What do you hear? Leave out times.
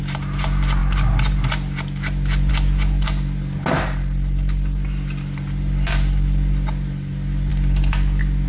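Small clicks and taps of a screwdriver and loose screws being handled while the two case screws of a handheld two-way radio are taken out.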